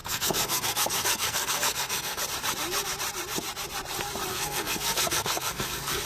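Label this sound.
scraping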